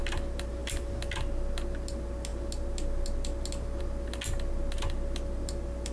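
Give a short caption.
Computer mouse buttons clicking in quick, irregular runs, with a few louder clicks, over a steady faint electrical hum.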